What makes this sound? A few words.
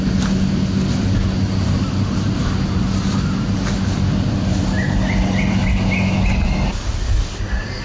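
bird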